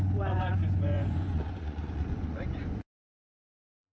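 A vehicle engine idling with a steady low drone, with a brief spoken word or two over it; the sound cuts off abruptly to silence about three seconds in.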